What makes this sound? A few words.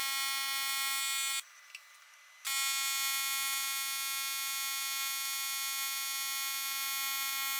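TIG welder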